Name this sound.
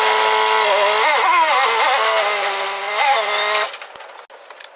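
electric motor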